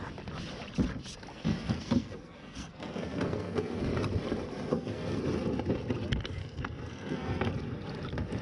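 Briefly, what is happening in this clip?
Wind rumbling on a kayak-mounted camera's microphone on open water, with occasional knocks and rustles as the angler moves about in the kayak.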